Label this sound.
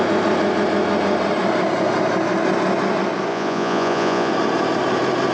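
RC wheel loader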